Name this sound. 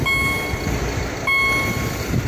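crossing bell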